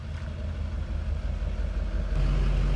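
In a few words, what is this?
diesel truck engine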